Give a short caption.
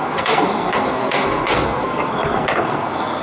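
Scattered clicks, knocks and short sliding scrapes from adjusting the metal rip fence of a benchtop table saw, about a dozen in all.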